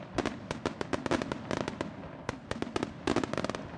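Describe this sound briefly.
Aerial fireworks display.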